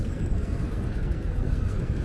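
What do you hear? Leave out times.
City street ambience: a steady low rumble of road traffic with no distinct events.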